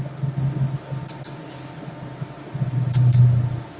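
Computer mouse clicking: two quick double-clicks about two seconds apart, over a faint low hum.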